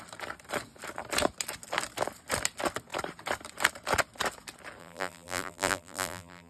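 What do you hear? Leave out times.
A cat bunny-kicking and biting a fabric fish kicker toy on a wooden floor: rapid, irregular scratching and rustling of claws on cloth and boards.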